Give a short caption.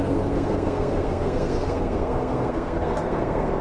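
Go-kart engine running hard, heard close up from the driver's seat. Its pitch rises and falls slowly as the throttle is worked through the corners.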